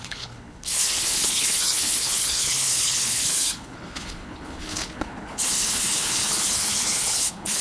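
Aerosol olive oil cooking spray hissing in three bursts: a long one of about three seconds, then two shorter ones close together near the end, as raw steaks are coated with oil as a binder.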